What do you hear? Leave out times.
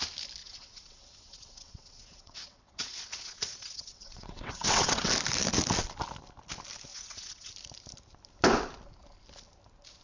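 Inflated plastic air-cushion packing being squeezed and burst: several sharp pops.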